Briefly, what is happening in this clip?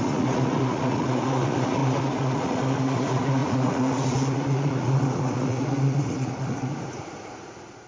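Rhaetian Railway electric train running past: a steady electric hum from the locomotive's drive over the rumble of wheels on rail.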